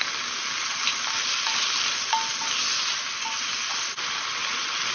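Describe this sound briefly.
Chicken thigh pieces and diced red onion sizzling in a hot wok as they are stirred with a wooden spatula: a steady frying hiss with scattered small pops.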